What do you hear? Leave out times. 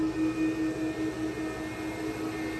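4-axis CNC wood router's tilted spindle running with a steady whine while a small carving bit cuts into a wooden block.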